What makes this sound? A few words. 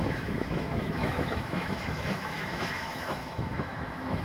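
steam train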